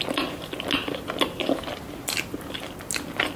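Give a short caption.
Close-miked chewing and biting of naan dipped in curry.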